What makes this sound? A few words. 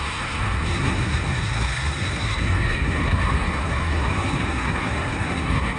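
wind noise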